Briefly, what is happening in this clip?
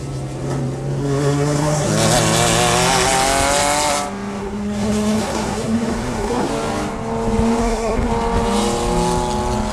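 Inside the cabin of a Porsche race car on a wet track.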